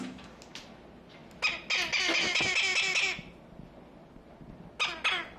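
A parrot gives one loud, harsh, buzzing call of about a second and a half, then two short calls of the same kind near the end.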